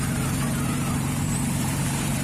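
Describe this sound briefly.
An engine running steadily, a low even hum. Faint high chirps come and go above it.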